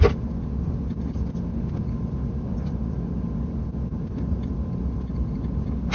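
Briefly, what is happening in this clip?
Light clicks of typing on a laptop keyboard and taps of a stylus on a tablet screen, scattered and irregular.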